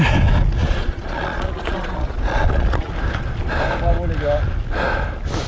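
A cyclist breathing hard and heavily in repeated gasps while climbing a steep gravel track at race effort, exhausted and with a side stitch, over the low rumble of bike tyres on loose gravel.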